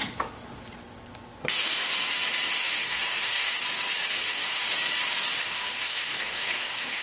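Pneumatic air ratchet running on a long extension to undo a 14 mm bolt: a few light clicks as the socket is seated, then a loud, steady hissing whir of the tool and its exhaust air starting about a second in and holding even.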